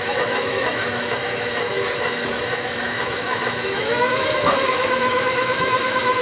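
Electric tilt-head stand mixer running steadily, its motor humming as the beater turns cookie dough in a stainless steel bowl.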